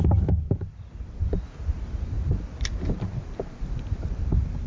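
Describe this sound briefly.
Knocks, bumps and rustling of a kayak angler's hands, rod and gear against the kayak, with scattered clicks in between.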